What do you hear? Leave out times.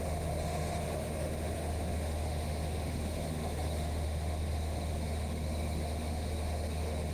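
Cessna 150's four-cylinder Continental O-200 engine and propeller droning steadily in flight, heard from inside the cabin.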